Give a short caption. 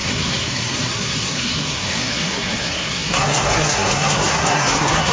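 Diesel farm machinery running.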